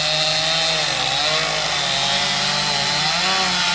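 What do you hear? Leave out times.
Two-stroke chainsaws at high revs carving into wooden logs, the engine pitch sagging and recovering again and again as the chain takes load in the wood.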